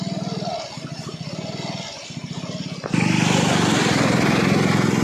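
A small engine running steadily with a fast, even pulsing beat; a little over two and a half seconds in, the sound cuts abruptly to a much louder, rougher noise.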